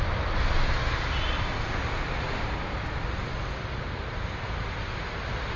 In the corner of the street, Traffic Sound, Construction site noise, Binaural recordings, Zoom H4n+ Soundman OKM II
8 February, 13:32